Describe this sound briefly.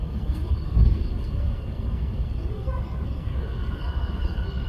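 Outdoor background with a steady low rumble.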